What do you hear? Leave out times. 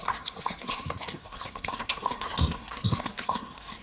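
Pit bulls lapping liquid from a plastic tray and licking a yogurt cup: a fast, continuous run of wet laps and licks, with an occasional louder click.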